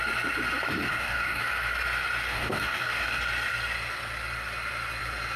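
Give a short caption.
P64 coffee grinder with 64 mm SSP high-uniformity burrs grinding espresso beans. The motor runs at a steady pitch with scattered sharp clicks and crackles.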